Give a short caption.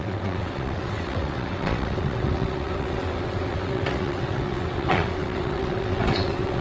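Heavy concrete truck's diesel engine running steadily.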